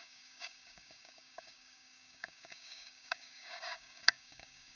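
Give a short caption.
Handling noise of an action camera in a waterproof case being carried on foot: scattered faint knocks and clicks.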